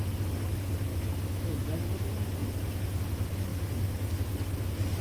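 A steady, unchanging low engine hum from an idling motor, with faint voices in the background.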